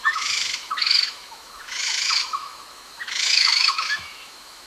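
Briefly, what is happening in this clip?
Khướu đầu xám laughingthrush singing: loud bursts of rich, chattering phrases separated by short pauses.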